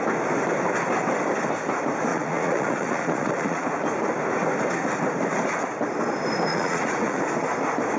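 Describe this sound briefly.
Koki 50000-series container flat wagons of a freight train, mostly empty, rolling past close by: a loud, steady wheel-on-rail noise with no break.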